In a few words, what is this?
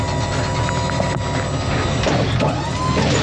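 dump insert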